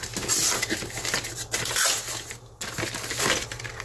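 Cardboard box flaps being pulled open and the packaging inside rustled and handled, in a few short crinkling bursts, the loudest about two seconds in.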